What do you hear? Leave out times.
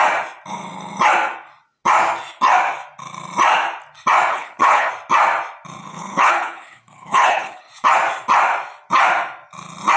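Shih Tzu barking over and over.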